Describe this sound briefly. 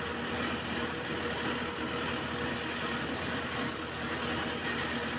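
Tractor engine running steadily while it drives a boom sprayer through a cotton field, heard close up from on the tractor: a constant drone with a steady hum and no change in speed.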